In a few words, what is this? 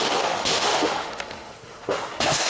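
gunshot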